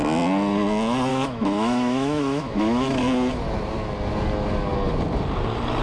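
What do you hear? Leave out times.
Suzuki RM125 two-stroke single-cylinder motocross engine revving hard under full throttle, its pitch climbing and dropping again and again as the rider accelerates, shifts and backs off for the turns.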